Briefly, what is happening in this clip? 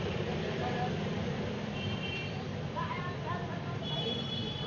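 Vehicle horns honking again and again in busy street traffic.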